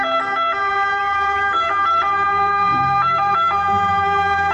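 Ambulance two-tone siren alternating between two pitches, with a low vehicle rumble beneath it.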